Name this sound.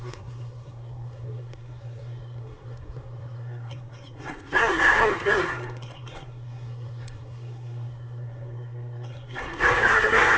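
sewing machine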